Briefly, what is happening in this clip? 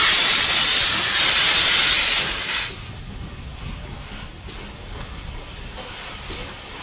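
Steam locomotive (LMS Ivatt Class 4 2-6-0) working under power.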